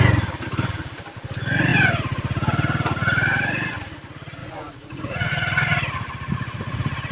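Men's voices talking, over a low rapid throbbing that runs throughout.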